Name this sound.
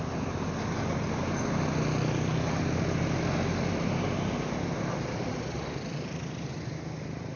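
bus engine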